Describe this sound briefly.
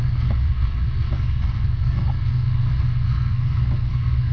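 A freight train of covered phosphate hopper cars rolling past at steady speed: a continuous low rumble.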